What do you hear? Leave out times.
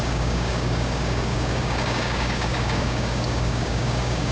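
Light metallic clicks and taps of a VW bus carburetor's small parts and linkage being handled and fitted by hand, about ten scattered through, over a steady low hum.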